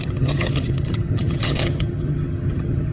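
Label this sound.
foil wrapper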